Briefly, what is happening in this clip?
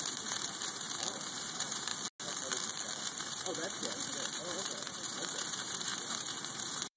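Bonfire of a Christmas tree and wooden pallets burning, with a dense, steady crackling and hiss from the flames.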